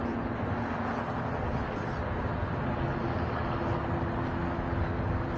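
Steady vehicle and engine noise from the street, an even rumble with a constant low hum running under it.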